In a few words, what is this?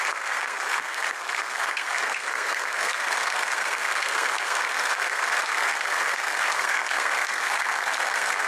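applause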